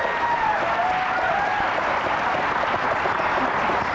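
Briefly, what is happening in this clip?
Studio audience applauding steadily.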